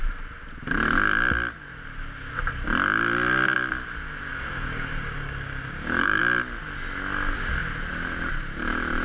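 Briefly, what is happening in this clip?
Bombardier DS650 quad's single-cylinder four-stroke engine under way on sand, revving up and falling back again and again as the throttle is worked, with brief drops between pulls.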